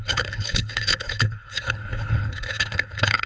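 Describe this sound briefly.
Underwater sound heard through the waterproof housing of a GoPro Hero 2 mounted on a cod jigger as it is jigged: a muffled rush of water with many quick clicks and knocks.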